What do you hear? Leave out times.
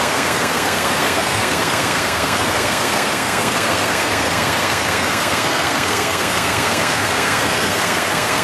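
Chitrakoot Falls, a very wide waterfall on the Indravati River in heavy flow, making a steady, unbroken rush of falling water.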